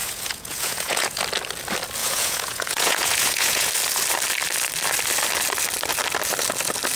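Plastic flour packet crinkling in gloved hands as it is handled and tipped, with flour pouring from it onto a metal baking tray. The crinkling is scattered at first and grows dense about two and a half seconds in, thinning out near the end.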